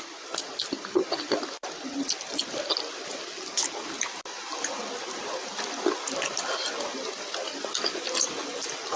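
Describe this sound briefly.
A man chewing and biting a chicken leg piece in curry, eaten by hand.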